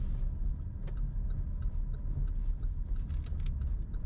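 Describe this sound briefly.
A car in motion, heard from inside the cabin: a steady low road and engine rumble.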